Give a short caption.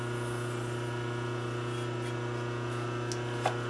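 Steady electrical hum.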